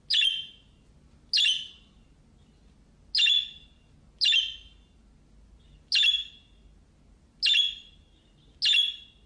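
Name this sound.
budgie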